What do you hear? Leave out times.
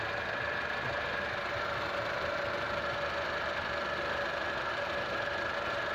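Honda Civic FD's 1.8-litre four-cylinder engine idling steadily, heard close up in the engine bay, with a steady whine over it. The engine is overheating, and its radiator and condenser fans are not running.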